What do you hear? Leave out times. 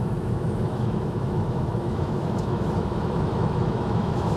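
Tesla Model 3 Standard Range Plus accelerating flat out from a standing start, heard from inside the cabin.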